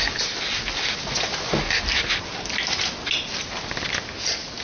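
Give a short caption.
Young puppies, about three weeks old, play-fighting on disposable puppy pads: paws scrabbling and the pads rustling and crinkling, with many small sharp clicks and scuffs throughout.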